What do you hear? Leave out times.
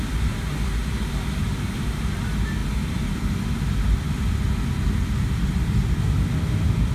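Cabin noise in a Boeing 757-200 taxiing: a steady low rumble from the engines and the rolling airframe.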